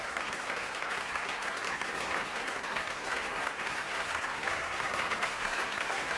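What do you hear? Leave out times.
Large audience applauding steadily, a dense unbroken patter of clapping that neither builds nor fades.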